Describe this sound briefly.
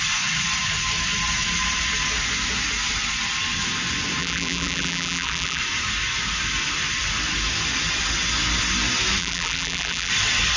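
Rear freehub of a Foxrace aero wheel clicking in a fast, steady buzz as the wheel spins freely.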